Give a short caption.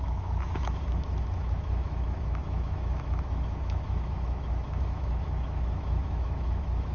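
Diesel engine of a Volvo VNL780 semi truck idling steadily, heard from inside the cab.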